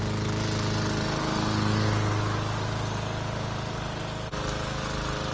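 Gasoline engine of a 20-inch walk-behind lawn mower, converted to remote control, running steadily as the mower drives and cuts grass. The sound breaks off briefly about two-thirds of the way through.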